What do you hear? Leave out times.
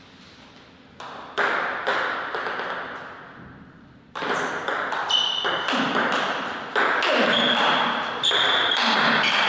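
Table tennis rallies: the plastic ball clicking sharply off the paddles and the table in quick succession, each hit ringing briefly in the hall.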